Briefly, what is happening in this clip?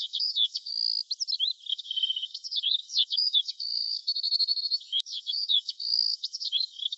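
Small songbirds chirping and twittering: quick high chirps, short trills and rising whistled notes.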